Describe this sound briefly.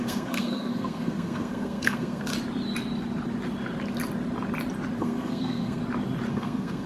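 Chewing a mouthful of Spicy McChicken burger: scattered wet mouth clicks and smacks at irregular intervals over a steady low hum.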